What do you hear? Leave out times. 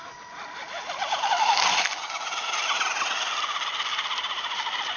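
Electric motor and gear train of an Axial SCX10 RC rock crawler whining as it crawls over rock, the pitch rising and falling with the throttle.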